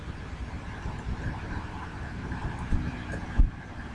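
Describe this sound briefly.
Steady low rumbling background noise with a faint steady whine above it, broken by a few short sharp clicks.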